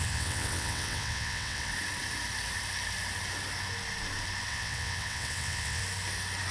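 Garden hose spray nozzle spraying water in a steady hiss, with a low steady hum underneath.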